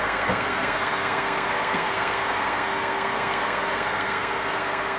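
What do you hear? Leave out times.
Heavy diesel engines of a Liebherr HS 875 crawler crane and a wheel loader running steadily while the crane's diaphragm-wall grab works down into the loader's steel bucket.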